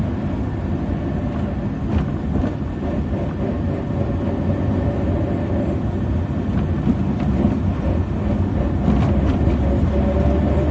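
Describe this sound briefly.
Car interior driving noise.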